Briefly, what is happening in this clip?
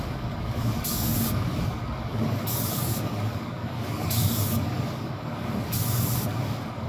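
Automatic cabinet-door spray-painting machine running with a steady mechanical hum.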